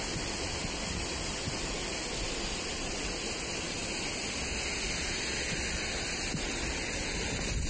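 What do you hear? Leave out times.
Outdoor wind on the microphone: a steady hiss of open-air ambience.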